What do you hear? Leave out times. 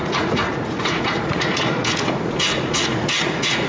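Hand socket ratchet clicking as the nut is run down onto the upper control arm's ball joint stud.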